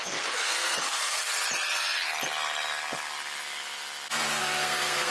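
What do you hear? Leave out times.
Handheld electric power tool running under load, its motor pitch sagging and recovering with short dips.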